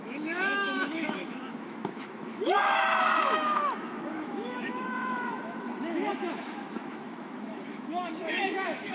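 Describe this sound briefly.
Footballers calling and shouting to one another across an open pitch during play: scattered short calls.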